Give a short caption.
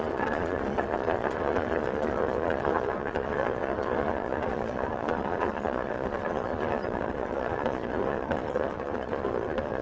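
Large early vintage tractor with iron-spoked wheels running and driving slowly, giving a steady mechanical clatter.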